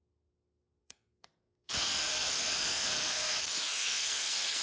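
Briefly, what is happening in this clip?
Electric angle grinder with an abrasive disc grinding small steel mount tabs down to bare, shiny metal to prep them for welding.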